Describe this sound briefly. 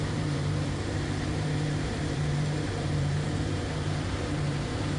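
Boat engine running steadily at cruising speed, heard on board as a low, even drone under a constant rushing noise of wind and water.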